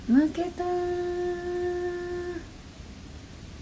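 A young woman's voice exclaiming "maketa" ("I lost"), the last vowel drawn out into one long, steady, hummed-sounding note of about two seconds.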